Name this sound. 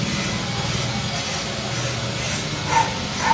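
dog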